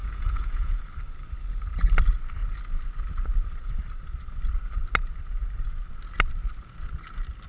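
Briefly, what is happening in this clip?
Downhill mountain bike rolling fast over a rocky dirt fire road: heavy wind rumble on the camera microphone, a steady high buzz, and scattered sharp knocks and clatter as the bike hits stones.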